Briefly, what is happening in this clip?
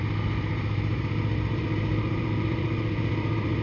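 Antonov An-2 biplane's nine-cylinder radial engine running steadily in flight, heard from inside the cabin as a constant low drone.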